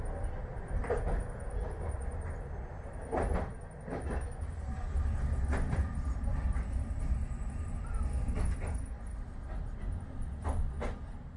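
Hankai tram running on its track, heard from inside the car: a steady low rumble with a few sharp clacks from the wheels. It quietens near the end as the tram slows and stops.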